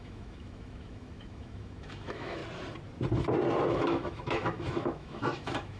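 Oat drink poured from a carton into a ceramic mug, starting softly about two seconds in and glugging more loudly from about three seconds, mixed with light knocks of kitchen handling.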